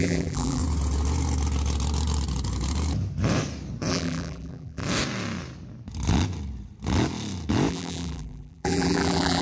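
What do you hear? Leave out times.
Truck engine heard from inside the cab, idling with a steady low drone.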